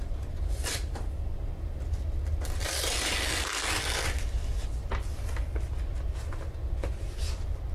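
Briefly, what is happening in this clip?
Paper mailer envelope being torn open by hand.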